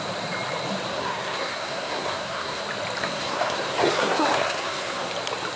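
Small spring creek running steadily, with a brief splash in the water about four seconds in.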